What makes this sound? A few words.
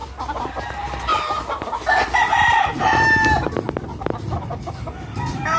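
rooster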